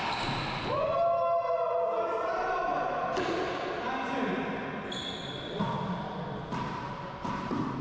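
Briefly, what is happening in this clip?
Racquetball hits and bounces echoing in an enclosed court: a rubber ball repeatedly strikes racquets, walls and the hardwood floor at irregular intervals.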